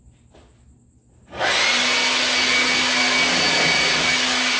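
Electric leaf blower switched on about one and a half seconds in, then running steadily at full speed: a loud, even rush of air over a steady motor hum.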